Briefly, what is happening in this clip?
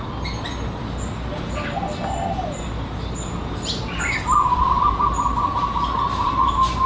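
Small birds chirping and calling.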